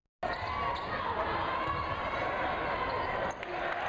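A split second of silence at an edit, then live basketball game sound in a large gym: a crowd's voices and shouts echoing, with a basketball bouncing on the hardwood.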